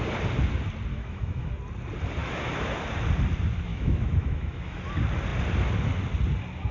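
Surf washing onto the beach in slow swells every two to three seconds, with gusty wind buffeting the microphone.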